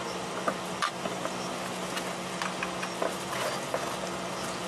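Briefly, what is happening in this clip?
Small clicks and taps from hands handling pre-tinned wires and component leads on a wooden crossover board.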